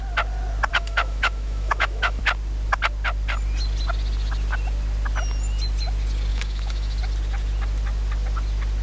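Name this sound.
partridge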